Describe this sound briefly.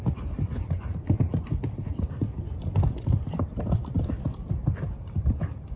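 Hoofbeats of a horse cantering on sand arena footing, a steady run of low thuds.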